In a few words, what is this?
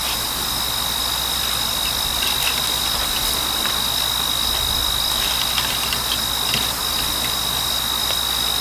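insect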